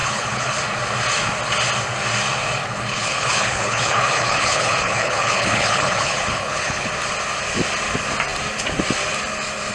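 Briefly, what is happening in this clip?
Tracked hydraulic excavator's diesel engine running steadily as it digs and swings.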